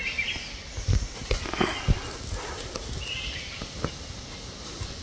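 Forest ambience with a few short bird chirps and scattered soft knocks and rustles.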